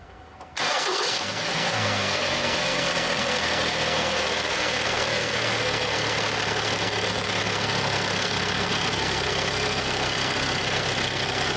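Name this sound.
car engine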